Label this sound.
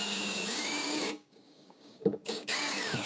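power drill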